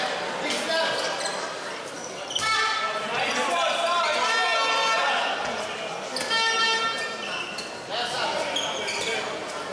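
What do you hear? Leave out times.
Handball match sound in a large, echoing sports hall: the ball bouncing on the wooden court and players calling out.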